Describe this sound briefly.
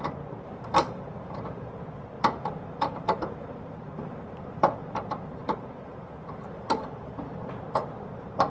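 Irregular sharp metallic clicks and ticks as a tool works the screws of a gas stove's burner jet and valve fitting to tighten it, a couple of dozen in all.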